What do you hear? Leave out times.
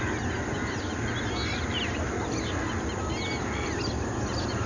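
A dense chorus of wild birds calling, many short chirps and whistles overlapping throughout, over a steady low outdoor rumble.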